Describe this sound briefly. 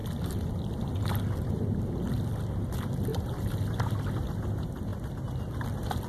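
Lakeside ambience: a steady low rush of wind and lake water, with a few faint clicks or small splashes scattered through.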